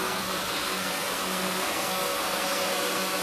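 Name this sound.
electric train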